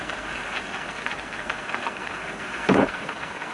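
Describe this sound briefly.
A caravan's wooden wardrobe door being handled: a click as it is opened.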